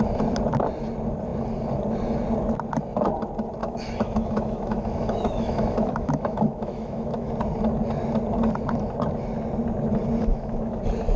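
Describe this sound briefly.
Road bike rolling at speed on wet pavement: steady tyre and wind noise on the handlebar-mounted camera, with scattered sharp rattles and knocks as the bike goes over bumps and cracks in the road.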